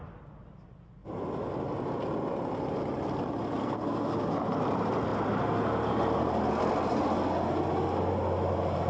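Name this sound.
armoured vehicle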